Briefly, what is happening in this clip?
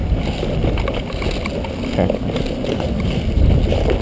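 Footsteps crunching through dry leaf litter and twigs, irregular crunches with a few sharper snaps, over a low rumble of movement on the microphone.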